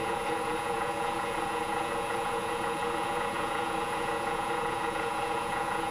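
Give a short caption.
Small electric drill running steadily, driving a 1.2 mm bit through a cast-iron axle box cover into the axle box beneath.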